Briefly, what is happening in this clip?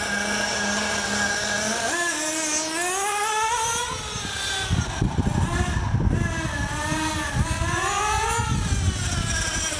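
Small nitro RC buggy engine on high-speed passes: a high-pitched whine that climbs as it accelerates and drops back, over and over.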